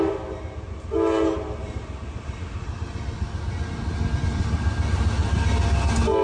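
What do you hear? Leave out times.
Freight locomotive's air horn sounding in chords.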